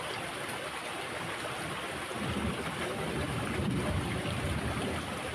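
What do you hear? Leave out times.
Small stream running steadily through a narrow stone-lined channel, a continuous rush of flowing water.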